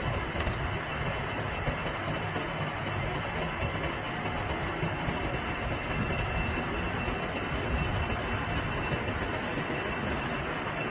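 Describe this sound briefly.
Metal lathe running steadily, its chuck spinning while a tool bit cuts a threaded steel part, with a faint high whine.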